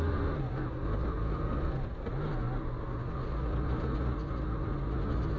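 Motorcycle engine running while the bike climbs a loose dirt track, its pitch rising and falling with the throttle about one and a half seconds in, over a steady low rumble.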